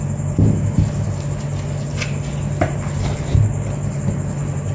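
A plastic tub holding a block of set plaster being handled and turned over, giving a few light knocks and scuffs of plastic, the loudest just over half a second in and another about three and a half seconds in. A low steady hum runs underneath.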